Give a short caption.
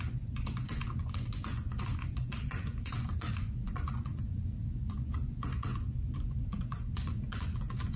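Typing on a Bluetooth computer keyboard: a steady run of key clicks at an uneven pace.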